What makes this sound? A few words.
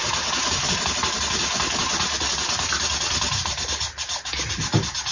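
felt-tip pen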